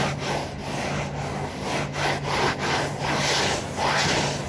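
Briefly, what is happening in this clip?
Cloth scrubbing back and forth on the sofa's upholstery in repeated strokes, rubbing toothpaste in to lift the grime.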